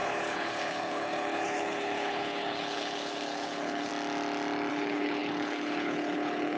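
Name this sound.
racing boat engine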